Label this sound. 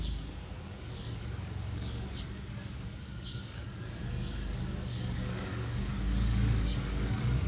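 vehicle engine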